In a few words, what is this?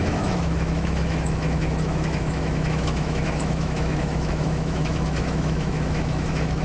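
potato harvester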